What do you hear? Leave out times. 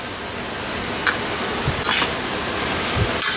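Metal tongs clinking and scraping against a metal wok as stir-fried noodles are tossed, in irregular sharp knocks over a steady hiss.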